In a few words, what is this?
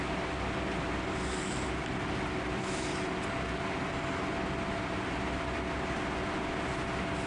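room hum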